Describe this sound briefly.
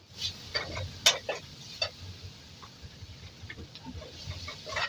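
A metal spoon clicking and scraping in a steel pan as masala is stirred on a gas stove.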